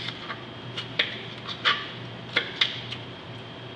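Chef's knife slicing a red bell pepper on a plastic cutting board: irregular knocks of the blade meeting the board, about two a second.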